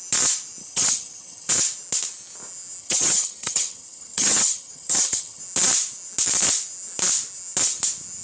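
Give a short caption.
A 12 V IGBT electrofishing machine's output arcing as its probe is touched to a metal bar.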